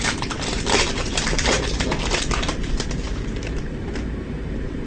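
Foil booster pack wrapper crinkling and crackling in the hands, busiest in the first three seconds, then only a few faint ticks.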